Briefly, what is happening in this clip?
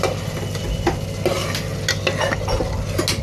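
Metal ladle stirring a thick, sizzling green chickpea and tomato gravy in a pressure cooker pot, with irregular clinks and scrapes of the ladle against the pot.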